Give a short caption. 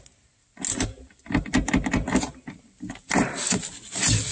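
A hand socket ratchet clicking in quick runs on a bolt under the car.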